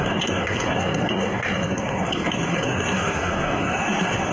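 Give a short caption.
Jalebi batter frying in hot oil in a kadhai.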